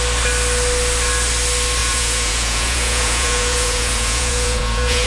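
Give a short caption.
Steam locomotive No. 17 blowing steam from its open cylinder cocks with a loud, steady hiss as it starts to move, over a steady hum.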